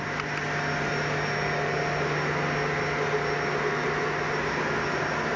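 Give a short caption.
Crane truck's engine and hydraulics running steadily with a held hum.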